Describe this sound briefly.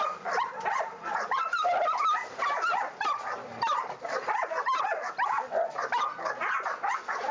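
Dogs barking without pause, a dense run of short high calls: a caged pit bull–pointer mix lunging and baring its teeth through steel kennel bars at another dog by its food bowl, a show of aggression over food in its kennel.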